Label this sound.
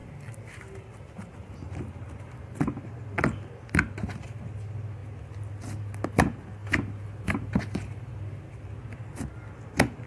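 slime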